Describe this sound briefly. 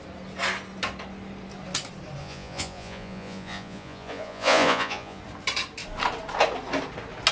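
A metal serving scoop clinking and scraping against a large metal pan and a ceramic plate as rice is dished out: a string of sharp, irregular clinks.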